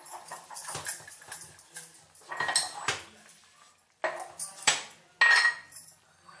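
Metal kitchenware clinking and clattering against a pan in several short bursts, over a faint low steady hum.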